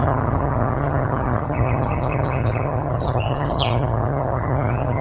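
Songbirds singing: a quick run of short chirps about two seconds in, then higher whistled notes and short falling slurs, over a steady low rumble and hiss.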